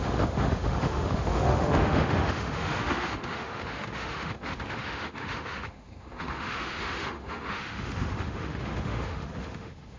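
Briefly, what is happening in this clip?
Rushing wind and tyre noise from a car travelling at speed on a wet road, with wind buffeting the microphone.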